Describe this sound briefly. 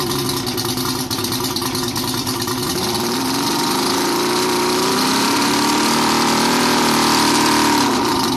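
Yamaha 200 hp outboard motor running with its cowling off: it idles steadily.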